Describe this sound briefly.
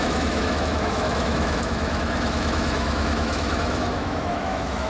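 Norfolk Southern diesel locomotive running with a steady low engine drone as it moves slowly past with hopper cars.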